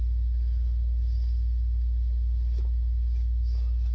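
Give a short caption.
A steady low hum, with faint scattered taps and rustles of hands working at a cardboard shipping box to get it open.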